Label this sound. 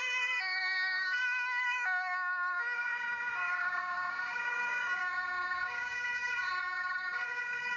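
ambulance siren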